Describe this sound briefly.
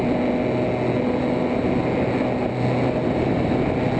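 Propeller aircraft engine running steadily in flight, a loud constant hum with wind rushing over the wing-mounted camera.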